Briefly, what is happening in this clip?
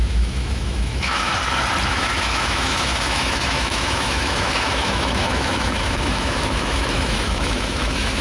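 Beaten egg mixture poured into a hot frying pan of bacon and bacon fat, sizzling.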